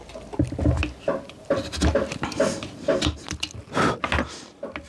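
Small hand knife cutting and scraping the wood of a carved mask: a run of short, irregular scraping strokes, the strongest about a second in and again near four seconds in.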